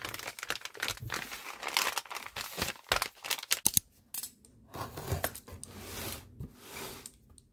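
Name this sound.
packaging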